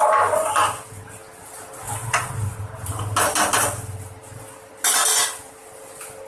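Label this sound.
pots and utensils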